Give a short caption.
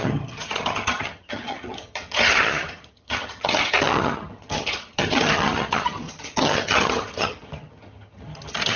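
Scissors cutting into a parcel's plastic wrap and packing tape, with plastic and cardboard crinkling and tearing in irregular rasping bursts and sharp snips.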